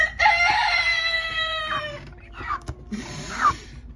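A young chicken gives one long, high call of about two seconds that falls slightly in pitch, then two short calls.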